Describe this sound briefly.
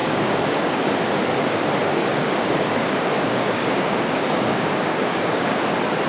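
Rushing water of a fast mountain stream, a steady even hiss that does not change.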